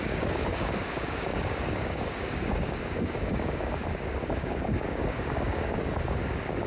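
Ocean surf breaking and washing up over wet sand in a steady hiss, with wind buffeting the microphone in irregular low rumbles.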